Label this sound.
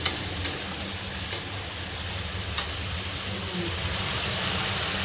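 frying food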